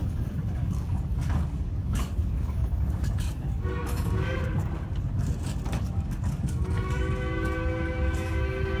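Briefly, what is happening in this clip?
Narrow-gauge passenger cars of the Durango & Silverton steam train rolling slowly past, with a steady low rumble and clicking of wheels over the rail joints.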